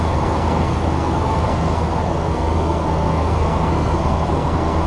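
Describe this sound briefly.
Ikarus C42 microlight's engine running, with airflow rushing over an outside-mounted camera.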